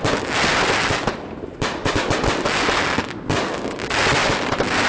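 Six Moons 12-shot aerial cakes from the 72-shot finale set firing together: a rapid barrage of overlapping shots and loud bursts, with two brief lulls, about one and a half seconds in and near three and a half seconds.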